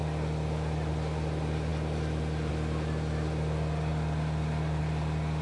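Morbark wood chipper's engine running steadily, a constant low hum with no change in speed.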